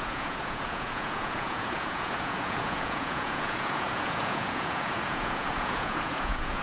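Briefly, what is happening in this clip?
Steady rushing of river water as elephants wade across the shallow Talek river.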